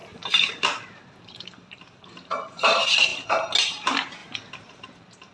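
Metal spoon stirring thick curry in a kadai, clinking and scraping against the pan. There are two short knocks about half a second in, then a run of scrapes and knocks from about two and a half to four seconds in.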